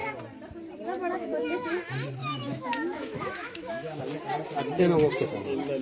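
Several voices talking and calling over one another, children's voices among them.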